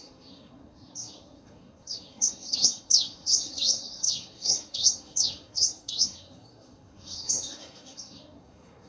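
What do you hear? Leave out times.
Caged songbird known as a 'siete vestidos' singing in three long phrases.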